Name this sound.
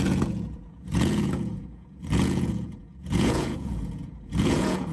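car engine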